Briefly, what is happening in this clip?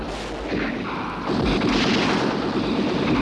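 Battle sounds of gunfire and artillery shell bursts, a dense run of shots and explosions.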